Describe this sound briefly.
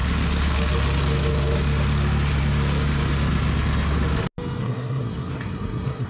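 Volvo 235EL excavator's diesel engine running.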